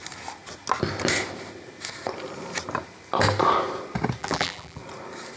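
A few scattered short knocks and scrapes, the loudest about three and a half seconds in.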